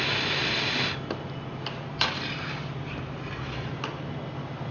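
A steady hiss, like air or spray, that cuts off about a second in, over a constant low hum; then a few light clicks and taps, the sharpest about two seconds in.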